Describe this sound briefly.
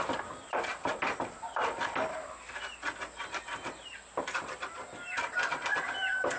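Chopping herbs on a wooden cutting board with a handmade ulu knife: a run of irregular sharp knocks as the blade strikes the board.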